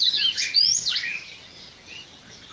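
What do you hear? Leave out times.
Small birds chirping, many quick high calls coming in bursts with short lulls between them.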